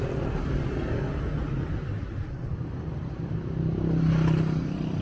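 City street traffic: a steady low rumble of passing cars and motorcycles, swelling for a moment about four seconds in as one vehicle passes close.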